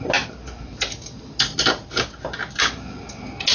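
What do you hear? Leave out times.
Irregular sharp plastic clicks and taps from a Samsung MLT-R204 imaging drum unit's plastic housing as it is handled and its chip is pried out with a small screwdriver, about twenty in all.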